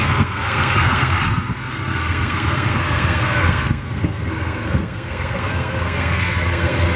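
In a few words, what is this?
turboprop aircraft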